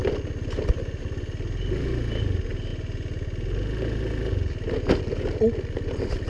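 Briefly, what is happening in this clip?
Honda scooter's small engine running steadily while ridden, with a few short knocks and clatters.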